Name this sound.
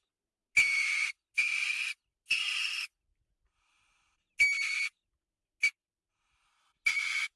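weasel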